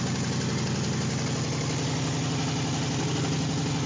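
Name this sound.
car engine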